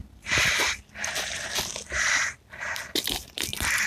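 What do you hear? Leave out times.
Dry pine needles and twigs rustling and crackling. Soft hissy rustles come first.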